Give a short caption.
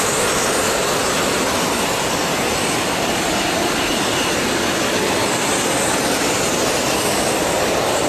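Jet airliner engines running, heard as a steady, even rush of engine noise.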